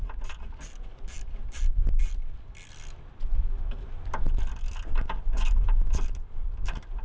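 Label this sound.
ratchet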